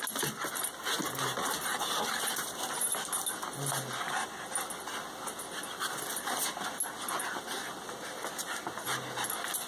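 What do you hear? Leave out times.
Two German Shepherd dogs play-fighting.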